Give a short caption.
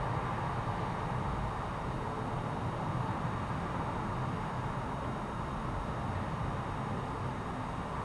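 Solid-state pulse charger's coil set giving a slight, steady hum while it pulses 300-plus-volt spikes into lead-acid batteries to desulfate them, heard over a steady hiss of background noise.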